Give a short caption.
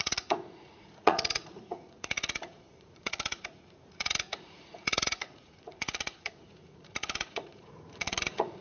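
Pump-style brake caliper piston compressor tool being worked handle-stroke by handle-stroke, its ratchet clicking repeatedly as it pushes the caliper piston back into its bore.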